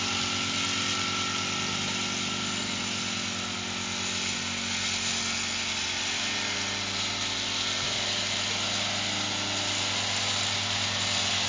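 Vibratory plate compactor's small engine running steadily as the plate tamps down wet gravel, a constant hum with a fast, even pulse.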